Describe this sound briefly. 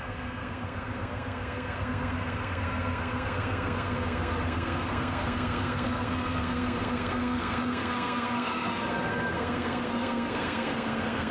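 CSX freight train led by GE CW40-8 diesel locomotives approaching and passing.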